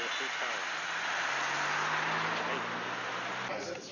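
Street traffic: a motor vehicle passing close by, its engine hum and road noise swelling to a peak about halfway through, then cut off abruptly just before the end.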